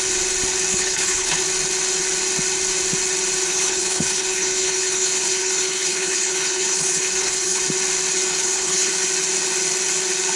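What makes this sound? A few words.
toy motor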